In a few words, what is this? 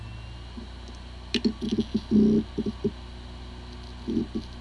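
hard drive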